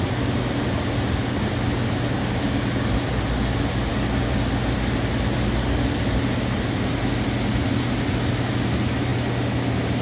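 A machine running steadily in the garage: an even low hum over a constant rush of air.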